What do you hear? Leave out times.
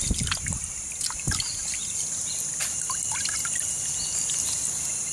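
Hands swishing raw prawns in a clay pot of water, with splashes and trickles.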